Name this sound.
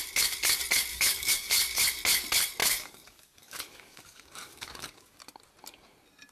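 wire brush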